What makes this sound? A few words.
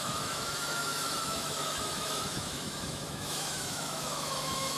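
diesel locomotive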